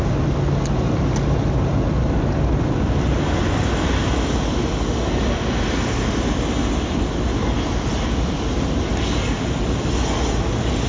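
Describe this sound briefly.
Steady low engine drone of a boat under way, with water washing along the hull and wind buffeting the microphone.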